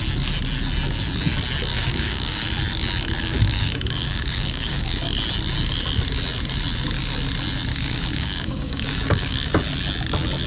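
Large conventional fishing reel being cranked steadily as an angler reels in a hooked fish, a continuous mechanical winding with a few light knocks near the end.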